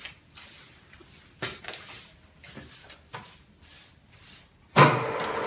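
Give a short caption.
A few scattered light knocks.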